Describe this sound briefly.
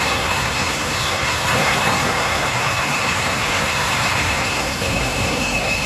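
Steady engine noise of the aircraft the footage is shot from.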